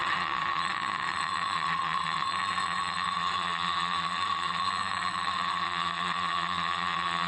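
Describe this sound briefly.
Electric motors and spinning propellers of a multirotor drone, heard up close from its onboard camera: a steady whine whose pitch wavers gently up and down as the motors adjust their speed in flight, over a constant low hum.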